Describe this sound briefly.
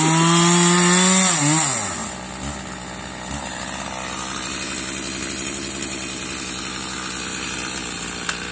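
Chainsaw running at high revs, cutting into a resin-rich fatwood pine stump, its pitch dipping and wavering under load.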